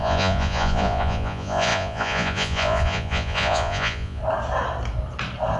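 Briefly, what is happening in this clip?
Two cats, a Siamese and a long-haired kitten, crunching dry kibble from a plastic bowl: a run of quick, irregular crunchy chews and small crackles.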